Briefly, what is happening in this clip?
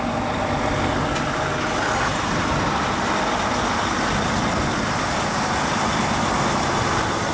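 Heavy diesel lorries manoeuvring at low speed: engines running and tyres rolling, with the sound changing abruptly a few times as different trucks pass.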